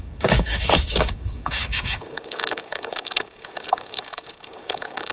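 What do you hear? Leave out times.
Ink blending brush dabbed on an ink pad and rubbed along the edges of paper envelope pockets, with paper being handled: a faint scratchy rustling with many small taps.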